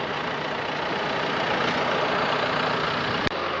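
Farm tractor engine running steadily as it pulls a loaded flatbed trailer across a field, with a dense rushing noise over it; it breaks off abruptly about three and a half seconds in.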